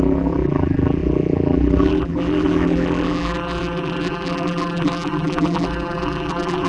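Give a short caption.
Honda CRF 250F's single-cylinder four-stroke engine, breathing through a Belparts aftermarket exhaust, running under load.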